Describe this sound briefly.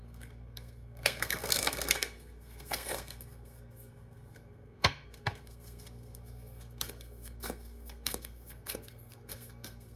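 A deck of tarot cards shuffled by hand.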